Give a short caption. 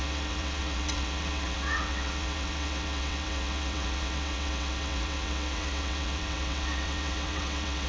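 Steady electrical mains hum.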